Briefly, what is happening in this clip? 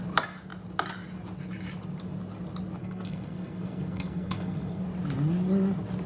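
Forks and knives clicking and scraping on ceramic plates as two people cut and eat their food, with scattered sharp clinks over a steady low hum.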